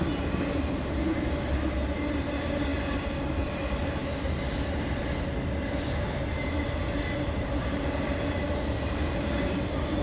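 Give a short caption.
BNSF intermodal freight train's container and trailer cars rolling past at steady speed: a continuous rumble of steel wheels on rail, with faint steady ringing tones over it and an occasional sharper knock.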